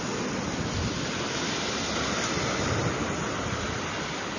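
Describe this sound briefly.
Rough sea surf breaking and washing up a sandy shore and against rocks and a concrete pier, rising and falling with each wave.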